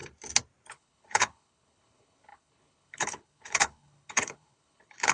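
Key clicking in a Chevrolet truck's ignition lock as it is put in and turned over and over, with the keyring rattling: about eight sharp separate clicks and no cranking at all. The truck is dead with nothing turning on, which the owner thinks may be a dead battery.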